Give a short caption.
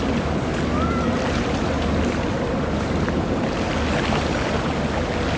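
A boat's engines run with a steady low rumble under a constant wash of water and wind noise.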